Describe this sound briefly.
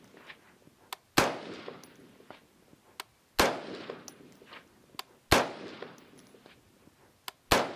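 RTT Firearms Patriot AR-15 rifle in 5.56 NATO/.223 firing slow, deliberate semi-automatic single shots.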